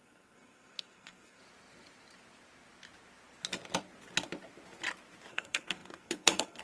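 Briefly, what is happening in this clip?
Plastic toy noodle press creaking and squeaking as its plunger is forced down to push clay out as noodles.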